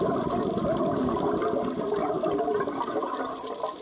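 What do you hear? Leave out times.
Scuba diver's exhaled bubbles from the regulator, heard underwater.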